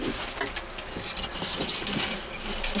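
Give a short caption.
Savannah monitors' claws scratching and scrabbling on wooden boards, with light knocks.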